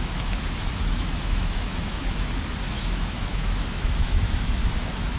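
Dry natural fibres of a hanging-basket liner being pulled and teased apart by hand into a tinder bundle, a faint scratchy rustling over a steady low wind rumble on the microphone.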